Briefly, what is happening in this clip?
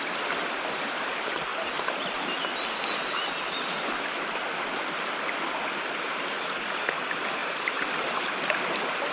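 Steady rush of a large river's current flowing close to the water surface.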